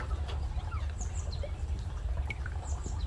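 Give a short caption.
Wild birds calling around a forest spring: many short, high chirps and calls scattered throughout, over a steady low rumble.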